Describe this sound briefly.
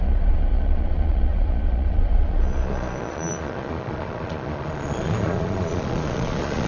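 A diesel locomotive pulling the Aqua Track high-pressure water rail-cleaning unit.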